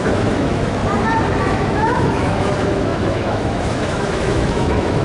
Mall, الدوحة، Qatar - 01 Mall, Qatar
One of a series of sound walks through Qatar's ubiquitous shopping malls
قطر Qatar, 23 January, ~13:00